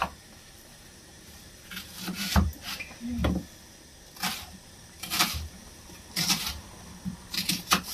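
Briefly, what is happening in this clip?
Kitchen knife peeling and cutting a brown onion on a wooden chopping board: irregular clicks and knocks of the blade against the board and onion, a few of them sharper and louder than the rest.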